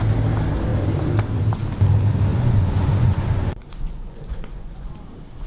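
A car passing on the street close by, its engine and tyre noise steady. The noise cuts off abruptly a little under four seconds in, leaving quieter outdoor background.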